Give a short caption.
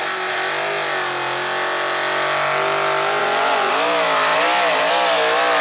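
Pickup truck's engine at full throttle pulling a weighted sled. The revs climb steadily.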